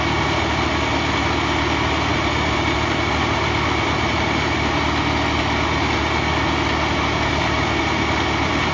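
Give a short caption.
Stand-mounted diamond core drill boring into a concrete slab, its electric motor running steadily with an even, unchanging whine over a low hum.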